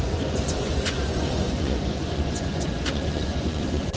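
Steady low roar of the open-flame burners under karahi woks of boiling curry, with a few faint sizzling pops.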